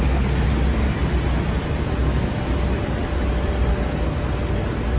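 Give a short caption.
Hong Kong double-decker tram running along its tracks, heard from aboard: a steady low rumble with street noise.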